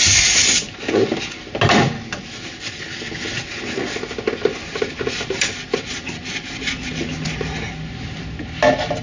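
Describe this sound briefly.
Aerosol switch cleaner (Servisol Super 10) sprayed onto a jukebox's selection switch contacts: a run of short spurts.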